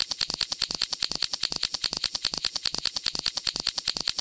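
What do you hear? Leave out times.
Fidget toy clicking very rapidly and evenly, a sharp, high, unbroken rattle of clicks that never changes pace.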